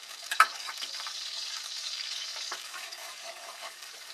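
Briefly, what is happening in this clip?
Ginger-garlic paste sizzling in hot desi ghee in a metal kadhai, stirred and scraped with a metal spatula.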